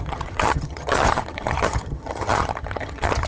Sound effects > Natural elements and explosions
Sounds from the backyard
Nature, Outside, Fieldrecording